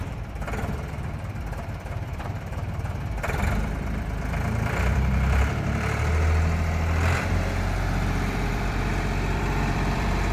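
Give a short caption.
Diesel engine of an FCY30 3-ton mini site dumper running as the dumper drives around, a steady low rumble whose level rises and falls.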